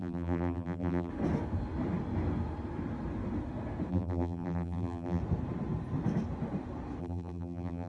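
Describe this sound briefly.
Train running on rails, heard from on board.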